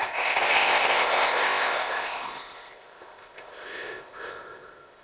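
Dremel rotary tool with a sanding drum whirring at high speed against the sharp burred edge of a steel lathe spindle to deburr it, then spinning down with a falling pitch about two seconds in. A shorter, quieter whir follows near the four-second mark.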